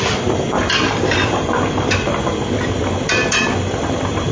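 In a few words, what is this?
cooking pot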